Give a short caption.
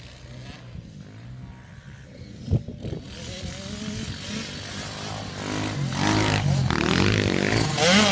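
Small 65cc dirt bike engine revving up and down as it rides the dirt track, its pitch climbing and dropping with each run.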